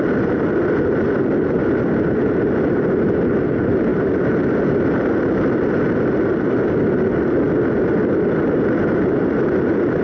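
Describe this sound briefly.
Steady in-flight noise of a ParkZone Radian Pro electric RC glider, picked up by a camera mounted on the plane: airflow rushing over the airframe with a steady hum that does not change.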